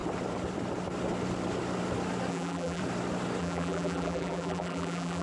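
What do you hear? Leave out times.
Engine of a rigid inflatable boat running steadily under way, a continuous drone, with water rushing past the hull and wind on the microphone.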